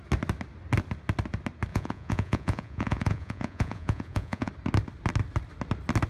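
Aerial fireworks going off in quick succession: a continuous string of sharp bangs and crackles, several a second, with no let-up.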